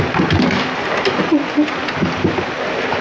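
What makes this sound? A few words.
puppy paws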